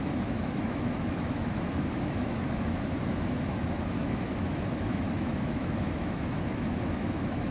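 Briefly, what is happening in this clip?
Steady rushing of water pouring over a concrete dam spillway into churning whitewater, an even, unbroken noise.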